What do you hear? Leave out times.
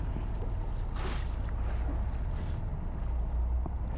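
Wind buffeting the microphone over a steady low rumble.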